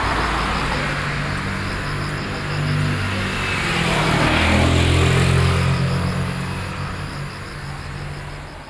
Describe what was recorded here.
Bird call, Insect sounds, traffic sound, An old couple in the next little temple, Binaural recordings, Sony PCM D100+ Soundman OKM II